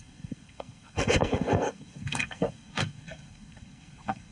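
Handling noise: scattered light clicks and knocks, with a short clattering burst about a second in and a few more knocks soon after.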